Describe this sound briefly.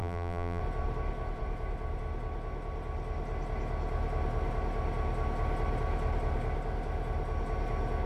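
EMD GP38-2 diesel-electric locomotive idling: its 16-cylinder two-stroke EMD 645 diesel runs at a steady idle, a low, even drone with steady higher tones above it.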